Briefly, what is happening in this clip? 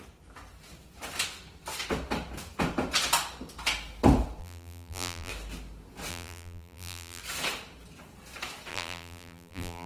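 Irregular clunks, knocks and scrapes of wood and metal as a heavy cast iron radiator is levered and shifted on stacked wooden blocks, with a few heavier thumps among them.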